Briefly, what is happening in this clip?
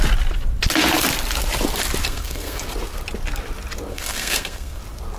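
Dry branches and brush crackling, snapping and rustling as wooden poles are handled on a shelter frame, with footsteps crunching on dry forest floor.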